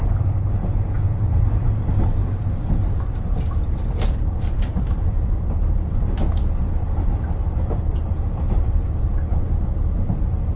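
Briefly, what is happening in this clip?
KiHa 48 500-series diesel railcar under way, with its diesel engine droning steadily beneath the running rumble of wheels on rail.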